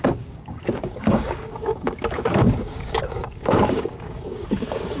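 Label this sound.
boat hull waves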